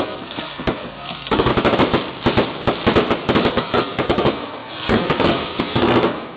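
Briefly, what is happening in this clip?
Aerial fireworks display overhead.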